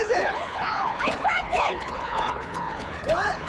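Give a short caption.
Several voices calling out and chattering over one another, with no clear words; some calls swoop sharply upward.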